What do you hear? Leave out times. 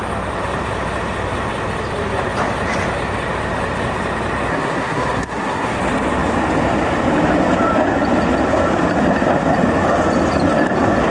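Street trams passing on track.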